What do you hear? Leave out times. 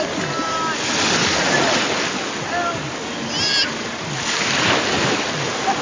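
Wave-pool water rushing and splashing in steady surges as artificial waves break across the shallow end. Short high-pitched shouts from people in the pool sound over it several times.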